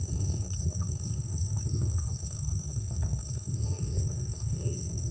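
Crickets and other insects trilling steadily in two high-pitched bands, over a low, even rumble and a few faint small ticks.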